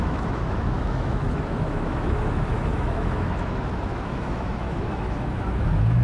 Berlin: Vermessungspunkt Maybachufer / Bürknerstraße - Klangvermessung Kreuzkölln ::: 28.12.2012 ::: 17:04